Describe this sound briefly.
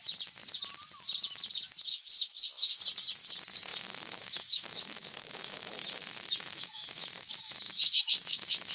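Baya weavers chattering in fast runs of high-pitched chirps, over a steady high-pitched insect buzz.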